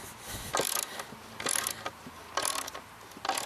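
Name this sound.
ratchet wrench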